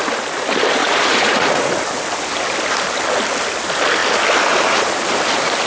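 Seawater washing and splashing against the shore rocks, in uneven swells.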